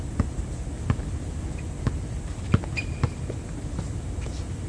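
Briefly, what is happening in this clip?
Basketball bouncing on an outdoor hard court.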